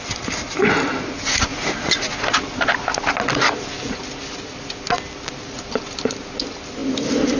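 Scattered light metal clicks and taps, about eight in all, as a thin screwdriver pries washers off the oil-pan bolts one by one. The washers are stuck on with sealant.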